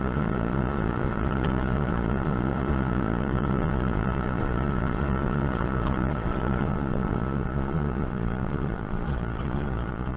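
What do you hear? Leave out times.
Semi truck cruising at highway speed, heard from inside the cab: a steady engine drone and road noise, with a faint, steady high whine running through it.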